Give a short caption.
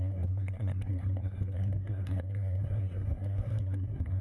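Steady low rumble of a bicycle rolling along a concrete path, picked up through a seat-post-mounted GoPro Hero 2 as frame and road vibration, with a constant low hum underneath.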